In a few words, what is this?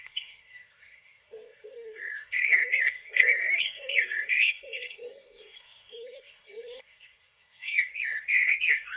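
birds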